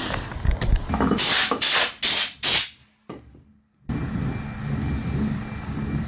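Four short, loud hissing spray bursts, about half a second apart, aimed at a motorcycle carburettor rack. The sound cuts off suddenly after the last burst, and low room tone follows about a second later.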